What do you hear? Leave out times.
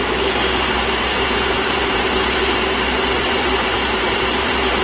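Ninja countertop blender running steadily, blending soaked puppy kibble and water into a thick mush.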